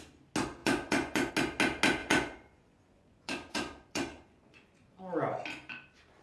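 Blacksmith's hammer striking a red-hot piece of horseshoe iron on the anvil to straighten it. A quick run of sharp blows, about four or five a second, is followed by a pause of about a second and then three more blows.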